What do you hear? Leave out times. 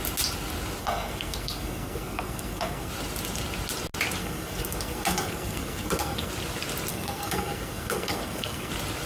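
Spring rolls shallow-frying in hot oil in a nonstick frying pan: a steady sizzle with scattered crackles and pops.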